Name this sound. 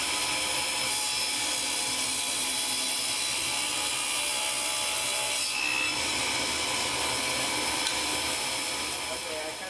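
table saw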